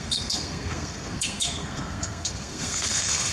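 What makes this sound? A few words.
animal calls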